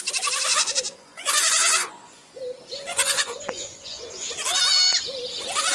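Animals calling: a string of about five short, wavering cries, each about half a second long and one to one and a half seconds apart, with quieter, lower calls in between.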